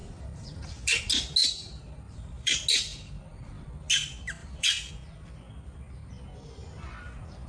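Baby macaque giving about seven short, shrill squeaks in three quick clusters while being dressed.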